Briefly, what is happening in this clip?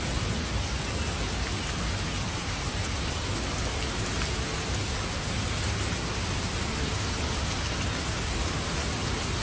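Heavy rain pouring down in a steady hiss.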